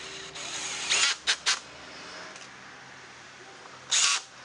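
Makita cordless impact driver run in short trigger bursts on the screws of a scooter's plastic body panels: three quick bursts about a second in, and one more about four seconds in.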